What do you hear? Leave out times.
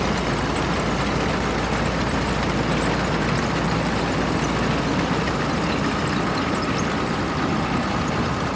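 Steady drone of an engine running, with a thin, steady whine above a low rumble.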